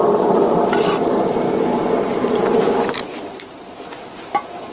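Frying pan sizzling as a cooked bannock patty is slid out of it, cutting off about three seconds in; then a few sharp clicks.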